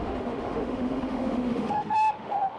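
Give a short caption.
Steam locomotive running with a steady rush of exhaust and motion noise.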